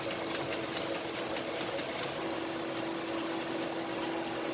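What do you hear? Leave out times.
Sheet-fed offset printing press running at production speed: a steady mechanical hum and hiss.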